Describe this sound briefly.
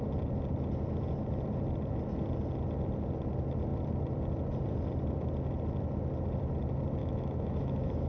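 Semi truck's diesel engine and road noise heard from inside the cab at highway speed, a steady drone.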